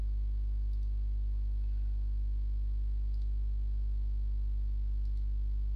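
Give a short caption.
Steady electrical mains hum, low and constant at about 50 Hz with its overtones, from the recording chain, with a few faint clicks scattered through it.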